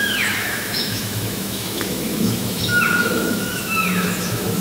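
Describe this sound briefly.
Birds calling.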